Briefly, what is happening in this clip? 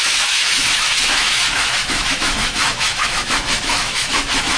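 Cloth rag scrubbed back and forth over a glass grinding slab, wiping off residue of pigment paste ground in linseed oil.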